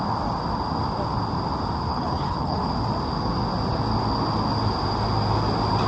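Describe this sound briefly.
Shaded park ambience: a steady high-pitched insect drone throughout.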